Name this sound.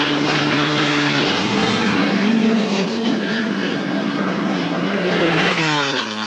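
race car engine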